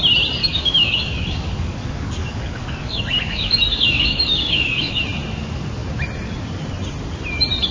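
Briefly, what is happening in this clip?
Songbird singing.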